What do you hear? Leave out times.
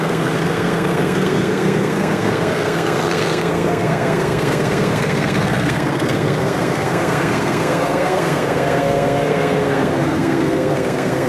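Motorcycles riding past at parade pace, their engines running steadily.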